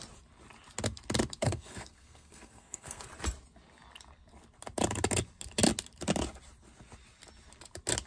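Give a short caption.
Old stitches being cut and picked out of a leather jacket seam with a small hand tool: irregular small clicks and scratches, coming in clusters.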